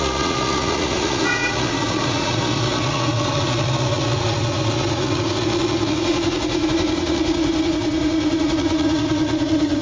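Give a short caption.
Siemens iQ front-loading washing machine running, its motor and drum giving a steady hum with whining tones that slowly rise and fall in pitch as the drum speed changes.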